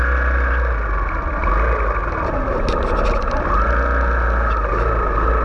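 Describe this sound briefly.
Kawasaki Ninja 250 FI's parallel-twin engine running in slow traffic.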